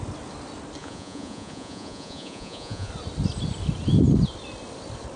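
Outdoor woodland ambience with a few faint bird chirps. Two low, muffled bursts on the microphone come about three and a half seconds in.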